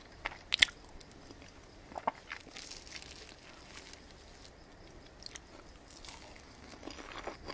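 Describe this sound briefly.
Close-miked chewing of soft layered crepe cake.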